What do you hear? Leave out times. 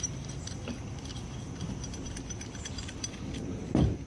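Metal screw clamps (C-clamps and bar clamps) being set and tightened on a freshly epoxied wooden lamination: irregular clicks, clinks and knocks of metal on metal and wood.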